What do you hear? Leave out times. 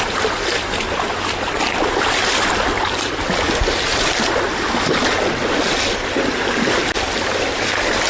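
Shallow rocky stream running and burbling over stones, with scattered splashes of people wading barefoot through the water.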